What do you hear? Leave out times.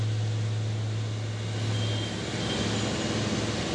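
Road traffic passing below.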